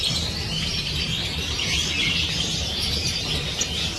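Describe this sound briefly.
A flock of Siberian goldfinches (European goldfinch, major race) twittering and chirping together in a dense, continuous chorus of many overlapping calls.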